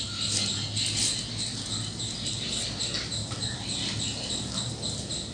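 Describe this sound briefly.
Plastic basket wire rustling and crackling as it is handled and pulled through the weave.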